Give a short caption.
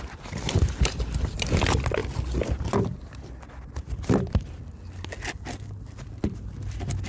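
Metal tools clicking, knocking and scraping at irregular intervals while the top nut of a rear shock absorber is worked loose, its shaft held with locking pliers.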